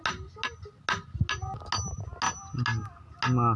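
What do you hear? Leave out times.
Claw hammer driving steel nails into a wooden strip.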